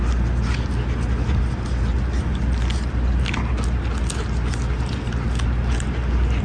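A German Shepherd puppy chewing raw chicken bone-in, with scattered sharp crunches, over a steady low rumble.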